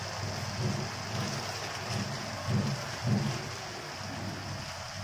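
Onion-tomato masala sizzling and bubbling in oil in a kadai as it cooks down: a steady hiss.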